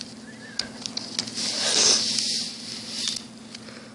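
Handling noise from close up: a few sharp clicks of plastic toys and the handheld camera being moved, with a rubbing, hissy swell about halfway through.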